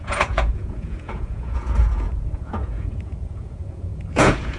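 A single suppressed rifle shot from a .22-250 bolt-action rifle fired through a Thunder Beast 9-inch 6.5 Ultra suppressor, a sharp crack with a short ringing tail, measured at about 130 dB at the shooter's ear. A couple of quiet clicks come about half a second in, before the shot.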